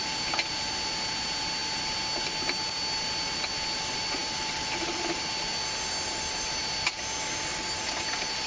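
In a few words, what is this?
shop vacuum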